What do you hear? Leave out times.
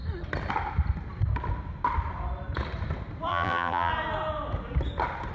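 Pickleball paddles striking a hard plastic ball, and the ball bouncing on a wooden court, making sharp pops at irregular intervals through a rally.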